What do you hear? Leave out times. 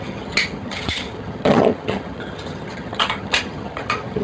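Sturdy scissors cutting up a thin aluminium drinks can: irregular crisp snips of the metal, with a few louder knocks.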